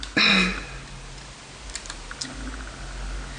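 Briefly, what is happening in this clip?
Sticker sheets and planner pages being handled on a desk: light clicks and taps as stickers are peeled and pressed down.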